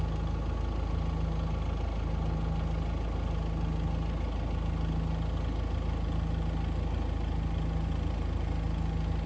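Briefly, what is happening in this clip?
Tractor engine idling steadily, with a slow, even throb in its hum.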